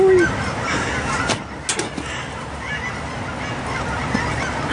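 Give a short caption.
Birds calling over and over in the background.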